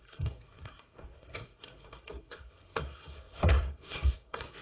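A capuchin monkey handling a large hardcover picture book on carpet: irregular taps and page flaps, with two louder thumps about three-quarters of the way through as the book's cover and pages hit the floor.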